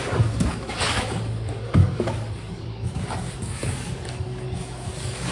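Cardboard box flaps and plastic wrapping rustling as a packed battery is handled inside its shipping box, with a single knock a little after one and a half seconds in, over a faint steady low hum.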